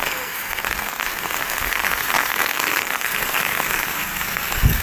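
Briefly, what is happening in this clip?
Heavy rain pouring steadily, a dense hiss of drops on the wet street and roofs.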